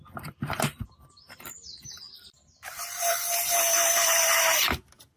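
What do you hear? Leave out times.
Clicks and knocks of the power transformer and its wires being handled and set into the amplifier chassis.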